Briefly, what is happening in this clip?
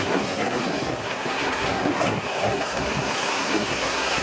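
Wind buffeting the microphone and water rushing past the hulls of the Groupama 3 maxi trimaran sailing at speed.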